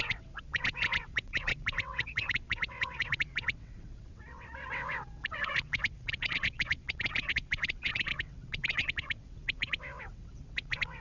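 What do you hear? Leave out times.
Coturnix quail calling: dense runs of short, sharp notes repeated rapidly, in clusters with brief pauses, over a steady low hum.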